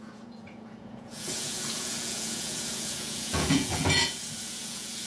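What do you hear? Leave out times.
A knock.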